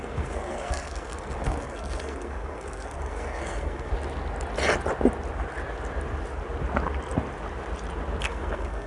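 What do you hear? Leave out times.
Eating rice and dal by hand from a steel plate: fingers squishing the wet rice and lentils, with chewing and wet mouth sounds.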